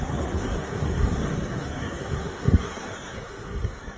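Small sea waves washing and splashing against shoreline rocks, with wind rumbling on the microphone and one brief low thump about two and a half seconds in.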